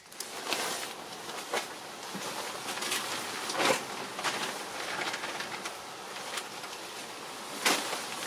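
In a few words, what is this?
cable tie cutting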